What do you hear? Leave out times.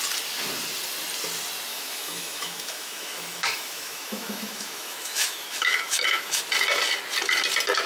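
Food sizzling in a pan.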